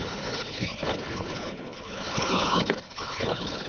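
Radio-controlled monster trucks racing on a dirt track: a high-pitched whine and scrabble of motors and tyres that swells to its loudest about two and a half seconds in, with a couple of sharp knocks as the trucks hit ramps.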